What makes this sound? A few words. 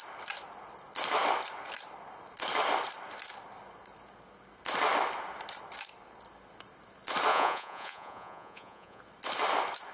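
rifle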